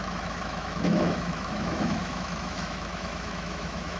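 Isuzu Giga FVZ self-loader truck's diesel engine idling steadily, with a short louder noise about a second in.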